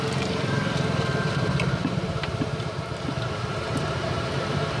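Steady low mechanical hum like a motor running, with a few sharp metal clinks a couple of seconds in as noodles are worked in the steel boiling pot with a wire strainer and chopsticks.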